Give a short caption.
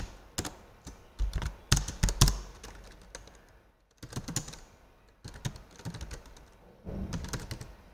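Typing on a computer keyboard.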